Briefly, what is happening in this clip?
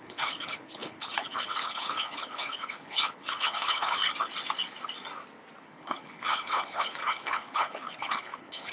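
Wire whisk beating a thin flour batter in a stainless steel bowl.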